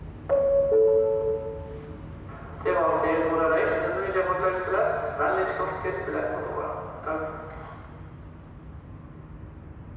Fitjar, Norwegen - Storholmen, ferry departure
Inside the ferry from Storholmen to Hahljem after the start. A short announcement floowed by the engine sound and followed by a another norwegian annnouncement. Then car alarm signs initiated by the shaking of the boat.
international sound scapes - topographic field recordings and social ambiences